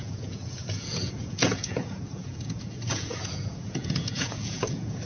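A Morakniv knife cutting a notch into a bark-covered wooden pole: a string of irregular sharp knife-on-wood clicks and cracks as the blade bites and pries out wood, over a steady low rumble in the background.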